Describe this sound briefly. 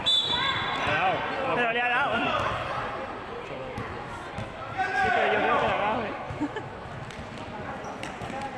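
A basketball bouncing on a hard indoor court during play.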